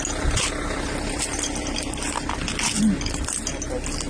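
Irregular crunching and crackling of footsteps over debris scattered on the ground, with a few sharper clicks, the loudest about half a second in.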